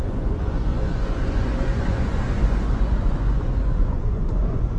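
Steady city street traffic noise, with a large truck's engine running close by. A faint steady whine sounds through the first half.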